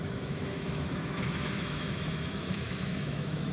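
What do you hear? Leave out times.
John Deere 6155R tractor's six-cylinder diesel engine running steadily under load while powering a Keenan side-discharge spreader that is flinging manure. The level swells and dips as the rig moves across the field.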